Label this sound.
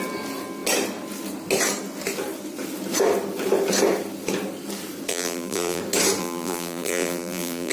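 spatula and pan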